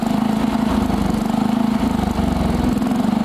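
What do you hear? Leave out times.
The 10 hp engine of a 1960s Bolens 1050 garden tractor running steadily.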